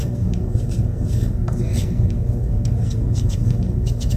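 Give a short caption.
Ball-tip embossing stylus scratching and rubbing over HVAC metal duct tape in many short, faint strokes, the unoiled ball dragging on the foil surface, over a steady low hum.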